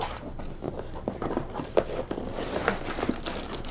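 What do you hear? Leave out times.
Cardboard box being opened by hand: flaps scraping and folding, plastic and paper wrapping crinkling.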